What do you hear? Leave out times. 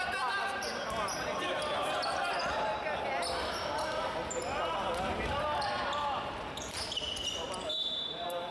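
A basketball being dribbled on a hardwood court, with players' voices calling out, in a large sports hall.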